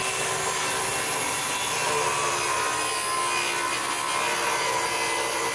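Handheld circular saw running and cutting a shallow groove across a cedar panel, a faint, steady whine of the blade through the wood.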